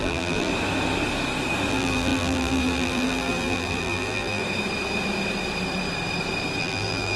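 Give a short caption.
Paris Métro Line 5 MF 01 steel-wheeled train braking into the platform, running with a rumble and a steady high squeal from its wheels and brakes.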